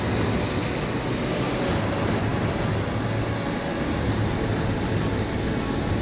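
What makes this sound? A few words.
ocean surf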